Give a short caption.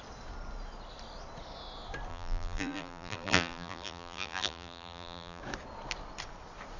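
Light clinks and taps of a hinged wire grill basket being handled and closed over raw sausages.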